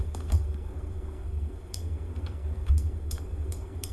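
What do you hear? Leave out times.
Computer keyboard and mouse clicking while working at a computer: irregular single taps and short flurries of clicks. A steady low hum runs underneath.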